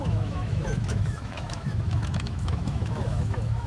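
Passengers' indistinct chatter in an airliner cabin over a steady low hum, with scattered clicks and knocks as overhead bins are opened and carry-on bags pulled out after arrival at the gate.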